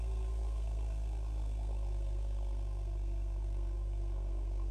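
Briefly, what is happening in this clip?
2013 BMW 335i's N55 turbocharged inline-six cold-starting through a catless CTS Turbo downpipe and M Performance exhaust with its flap open.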